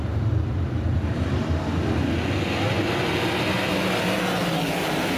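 A pack of winged sprint cars' V8 engines running at racing speed on a dirt oval. A low, distant rumble grows louder and harsher as the field closes in and passes close by, about three to four seconds in.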